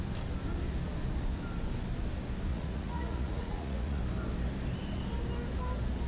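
Crickets chirping steadily in a dense chorus, with a low rumble underneath.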